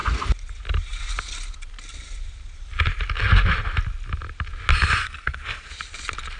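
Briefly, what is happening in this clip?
Snowboarding on groomed snow: board edges scraping and hissing over the snow in several swelling bursts, over a deep rumble of wind on the moving camera's microphone.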